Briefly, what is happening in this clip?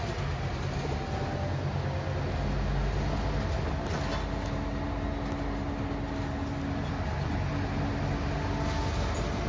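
City bus running, heard from inside the passenger cabin.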